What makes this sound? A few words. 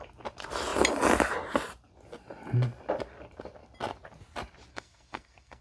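eating noodles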